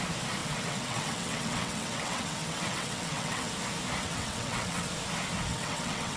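A steady, even hiss of gas venting with a faint low hum beneath it: simulated launch-pad ambience.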